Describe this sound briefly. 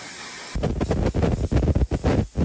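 A spray nozzle hissing as the carved gemstone is rinsed.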